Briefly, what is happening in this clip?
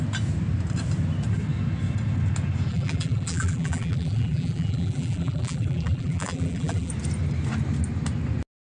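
A steady low rumble with scattered sharp clicks and cracks from crab shells being cut and cleaned by hand.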